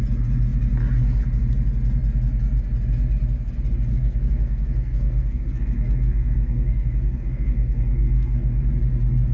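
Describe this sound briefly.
Ford 390 big-block V8 of a 1967 Mustang GT idling steadily through its dual exhaust.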